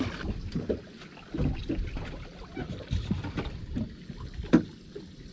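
Water sloshing against the hull of a small boat, with a few knocks, the sharpest about four and a half seconds in.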